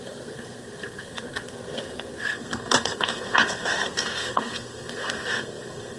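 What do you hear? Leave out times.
Page of a thin picture book being turned by hand: quiet paper rustling with a few sharp crinkles and flaps.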